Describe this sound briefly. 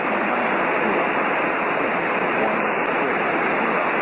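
Aircraft VHF radio static through the headset audio: a steady hiss with the squelch open that comes on suddenly. Buckeye's weather frequency, still a little too far away to receive, is not getting through.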